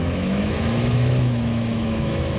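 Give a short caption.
V8 engine of a heavily modified UAZ off-roader pulling across soft marsh ground. Its note rises and falls several times as the throttle is worked.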